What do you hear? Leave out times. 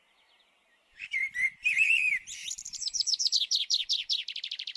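A songbird singing in two bouts of high chirps and whistled notes with a pause between.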